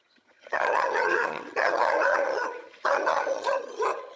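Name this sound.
dog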